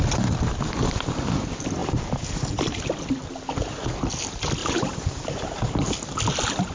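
Knocks and bumps of handling in a small boat over a haze of water and wind noise. The loudest is a heavy thump about a quarter of half a second in, followed by irregular smaller knocks.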